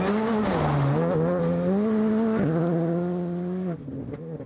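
Skoda Fabia rally car's turbocharged four-cylinder engine revving hard through a gravel corner, the revs dipping and climbing again with lifts and gear changes. The sound drops sharply about three and a half seconds in as the car pulls away.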